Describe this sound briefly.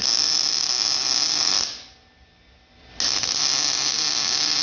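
MIG welder arc crackling as a seam in a steel truck frame is welded, the gun weaving to keep the puddle flowing in the joint.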